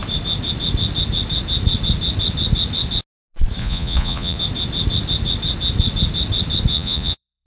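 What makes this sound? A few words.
insects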